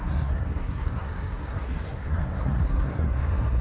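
Steady low rumble of outdoor background noise, with one short click about three seconds in.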